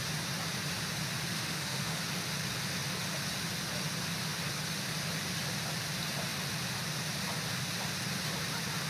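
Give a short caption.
Steady rush of river water, an even noise with no breaks.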